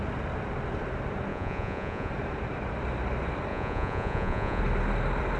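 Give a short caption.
JR Hokkaido KiHa 40 diesel railcar pulling away from the station.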